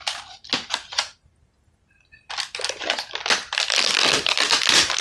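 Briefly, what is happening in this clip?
Clear plastic packaging around a set of plastic popsicle moulds crinkling as it is handled and pulled open.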